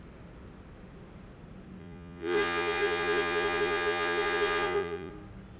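Diesel locomotive horn sounding one long, steady blast of about two and a half seconds, starting a little before two and a half seconds in, as the train is about to be sent off. Beneath it is a low, steady rumble.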